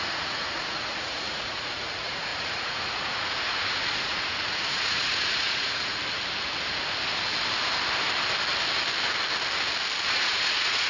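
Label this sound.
rocket engine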